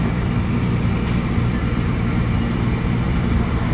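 Steady low rumble of road traffic and engines, even throughout.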